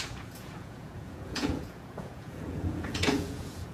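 A person sitting down at a classroom desk: three short knocks and scrapes of the desk and chair, the loudest a little over three seconds in.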